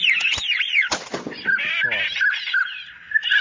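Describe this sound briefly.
A flock of ducks calling overhead, many wavering, repeated calls overlapping, with shotgun shots cracking through: a couple early on.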